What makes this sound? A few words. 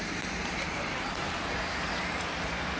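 ambient noise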